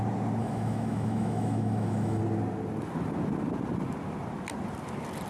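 A steady low motor-vehicle engine hum that fades out about halfway through, followed by two sharp clicks near the end.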